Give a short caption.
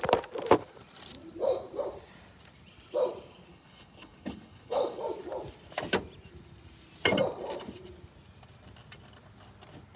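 Hand work on a Nissan Sentra's front strut and suspension.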